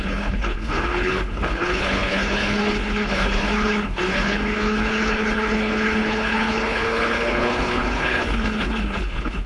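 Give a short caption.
GM Quad 4 inline-four engine of a four-cylinder circle-track race car at full race pace, heard from inside the cockpit. It climbs in pitch down each straight, holds high.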